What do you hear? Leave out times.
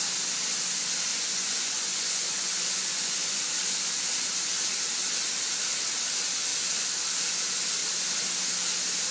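Grain loadout machinery running: a steady loud hiss with a low hum underneath, while golden grain pours from the loadout spout into a hopper-bottom trailer.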